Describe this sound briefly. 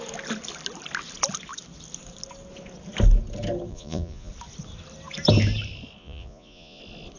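Water splashing and dripping around a canoe.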